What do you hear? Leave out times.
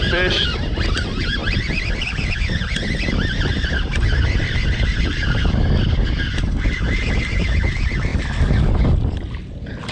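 Wind rumbling steadily on the microphone while a baitcasting reel is cranked in.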